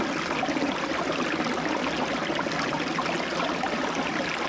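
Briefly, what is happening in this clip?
Steady trickling and splashing of aquarium water circulating in a small nano cube tank, with faint scattered ticks.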